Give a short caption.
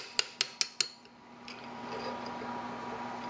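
Brass drift tapped with a hammer against the locknut of a Gorton 9J milling-machine spindle to tighten it down.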